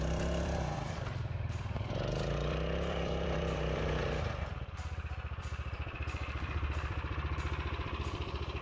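Rokon Trail-Breaker's 7 hp Kohler single-cylinder engine working under load as the bike claws up a steep snow-covered slope. The revs rise and fall twice, then drop to a steadier, lower running at about four seconds in.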